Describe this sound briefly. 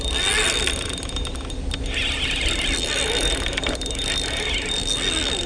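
Shimano spinning reel being cranked while fighting a hooked salmon: the gears whir with fine, rapid clicking as line is wound in.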